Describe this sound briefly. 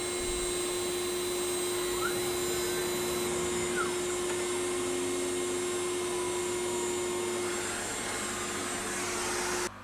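CNC router spindle running with a steady high whine while cutting a circle in 18 mm plywood.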